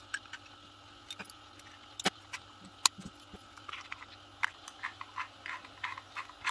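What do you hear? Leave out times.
Plastic and metal parts of a partly disassembled cordless hair clipper clicking and knocking as they are handled and screwed together with a small screwdriver.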